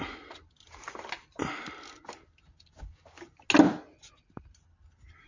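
Hand tools working on the balance-shaft fasteners at the timing side of a VW EA888 2.0 TSI engine, giving short metallic clicks and rasping scrapes. The loudest is a rasp about three and a half seconds in.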